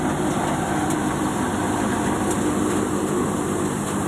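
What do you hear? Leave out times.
Tractor-driven Mayur threshing machine running steadily while threshing moth beans: a loud, even machine hum with the tractor's diesel engine under it and a few faint clicks from crop going through.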